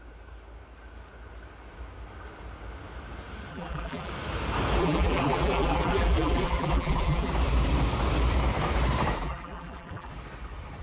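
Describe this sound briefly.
JR Kyushu 885-series electric limited express running through the station without stopping.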